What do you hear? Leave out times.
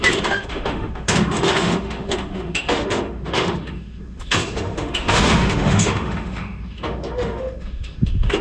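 Steel cattle squeeze chute rattling and clanging with irregular metal knocks and bangs as a cow moves in it and is caught in the headgate.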